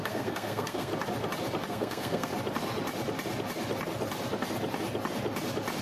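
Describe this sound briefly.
Power forging hammer striking a red-hot steel block on the anvil in rapid, evenly spaced blows, over a dense, steady din.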